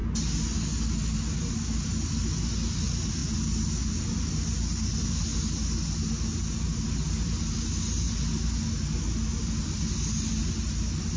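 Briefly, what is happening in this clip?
SATA Jet 5000 RP spray gun hissing as it sprays paint, over the steady low rumble of the spray booth's air handling.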